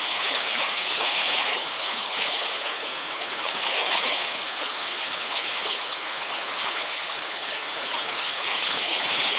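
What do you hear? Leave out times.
Small Baltic Sea waves breaking and washing up a sandy beach as a continuous rushing noise.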